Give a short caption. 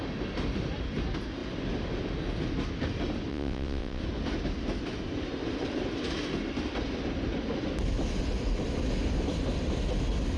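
Freight train of boxcars and tank cars rolling past close by: a steady, loud rumble of the rail cars on the track.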